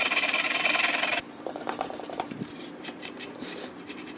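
Sandpaper rubbed quickly back and forth over a plastic motorcycle fairing, scuffing it so fiberglass resin will bond: a fast, scratchy rasp that stops abruptly about one and a half seconds in. Fainter rubbing and handling follow as a cloth wipes the part.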